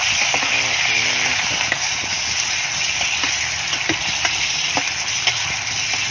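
Pork cubes sizzling in hot fat and broth in a pot while being stirred with a ladle: a steady hiss with scattered small pops and clicks.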